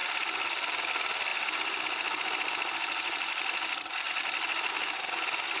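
Single-cylinder four-stroke scooter engine idling steadily with a fast, even beat, warm and running during idle-mixture adjustment at the carburettor.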